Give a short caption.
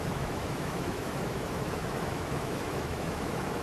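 Todtnau waterfall's cascade rushing, a steady hiss of falling water.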